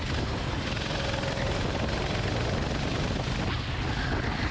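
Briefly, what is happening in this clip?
Racing kart running on track, a steady engine drone under heavy low rumble from wind on the microphone.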